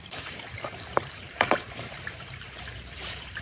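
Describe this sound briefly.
Steel cleaver striking a wooden chopping board while garlic is cut. Scattered single knocks come first.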